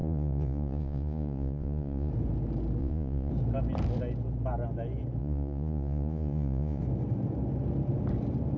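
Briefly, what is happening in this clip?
A heavy truck's diesel engine drones steadily, heard from inside the cab while driving, with a low pitch that shifts a little as it goes.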